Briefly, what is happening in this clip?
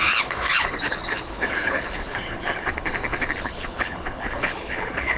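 A flock of animals calling.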